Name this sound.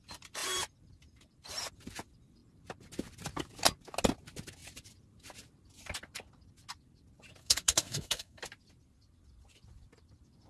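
drill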